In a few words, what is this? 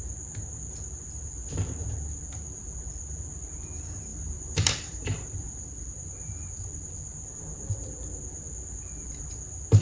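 Lego bricks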